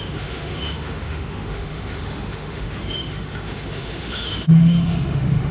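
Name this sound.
bird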